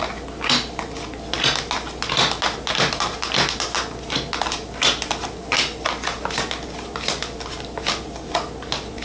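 Tarot cards being shuffled and laid down on a table: a run of irregular sharp clicks and taps, a few a second.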